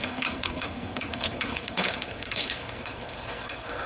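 Light, irregular clicking, several clicks a second, as the wiring and clips of a small electric motor rig are handled to switch it off. A faint steady hum runs underneath.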